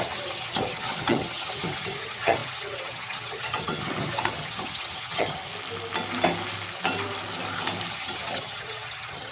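Spiced chicken and potato curry sizzling in oil in a metal kadai, stirred with a metal ladle that scrapes and clinks against the pan about once or twice a second. The masala has been fried down until the oil separates.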